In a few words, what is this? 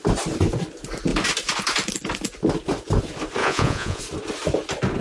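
TV mount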